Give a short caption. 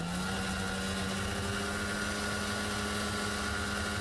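Snowmobile engines idling with a wavering note.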